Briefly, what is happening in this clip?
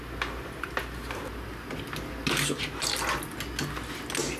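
Scattered clicks and knocks of hard plastic being handled as a small Eheim submersible pump and its hose are set into a bowl of water.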